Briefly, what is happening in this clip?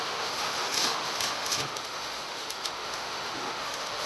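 Steady rain hissing, with a few short crinkles of a plastic fish bag being handled.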